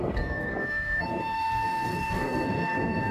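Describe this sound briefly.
Fire dispatch alert tones over radio: a short high tone.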